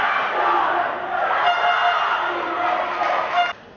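Women's football team in a pre-match huddle shouting a rallying cry together, many voices at once with held pitched shouts, cut off suddenly near the end.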